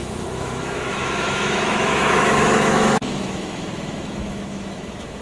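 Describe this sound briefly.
Motor vehicle engines running.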